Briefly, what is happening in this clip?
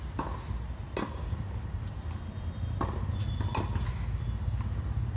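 Tennis balls struck on racket strings in a volley drill.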